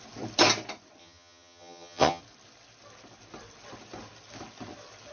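A spoon knocks sharply against a cooking pan twice, then stirs through a wet vegetable curry with soft, repeated small scrapes and clicks.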